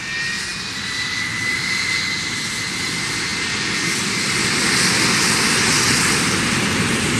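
The IAI Kfir fighter's J79 turbojet running as the jet taxis: a high whine over a rushing jet noise, getting louder toward the end as the aircraft turns its exhaust toward the listener.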